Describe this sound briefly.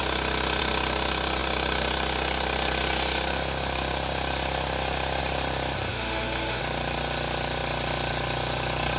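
Gasoline engine of a Hud-Son Hunter portable bandsaw mill running steadily.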